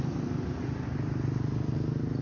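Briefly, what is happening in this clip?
Steady road-traffic noise.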